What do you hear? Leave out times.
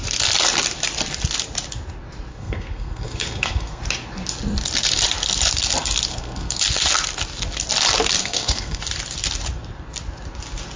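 Trading-card pack wrappers being torn open and crinkled by hand, in repeated irregular bursts with short pauses between.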